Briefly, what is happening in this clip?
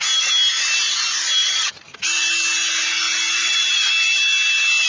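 Ryobi 18V cordless drill spinning a wire brush against the engine block, scrubbing the water pump's gasket seat clean.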